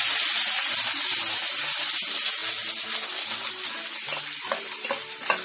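Hot oil with cumin seeds sizzling loudly as boiled potatoes are tipped into the wok, the sizzle dying down gradually as the potatoes cool the oil. Near the end come sharp clicks of a spoon knocking and scraping against the pan.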